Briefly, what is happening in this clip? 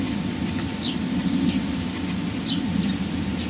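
Small birds chirping, many short high calls scattered throughout, over a steady low rumble.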